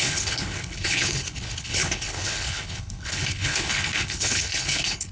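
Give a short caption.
Small metal jewelry pieces jingling and clinking together as they are rummaged through and handled, in irregular light clinks.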